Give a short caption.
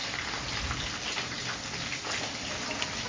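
Chicken pieces deep-frying in hot oil in a wok: a steady crackling sizzle, with a few sharp clicks along the way.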